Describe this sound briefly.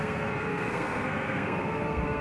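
FPV quadcopter drone's motors and propellers whining steadily, several close pitches layered together, dipping slightly and recovering a couple of times as the throttle eases.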